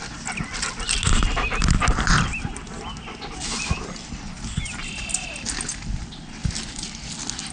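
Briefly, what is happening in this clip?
A dog nosing and chewing in dry pine needles and dirt: scattered crackles and rustles.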